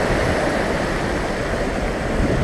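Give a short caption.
Sea swell breaking and washing over the rocks of a rocky shoreline, rising and falling in loudness as each wave comes in, with wind rumbling on the microphone.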